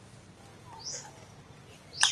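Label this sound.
baby monkey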